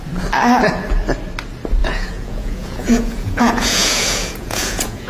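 A person's voice making short wordless sounds in several separate bursts, some breathy.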